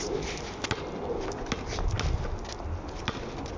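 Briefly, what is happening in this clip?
Basketball dribbled on a concrete driveway.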